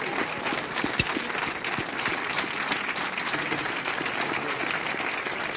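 Studio audience applauding steadily, a dense patter of many hands clapping, with a few faint whoops near the start.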